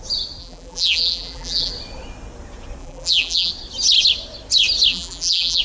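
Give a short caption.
Small birds chirping.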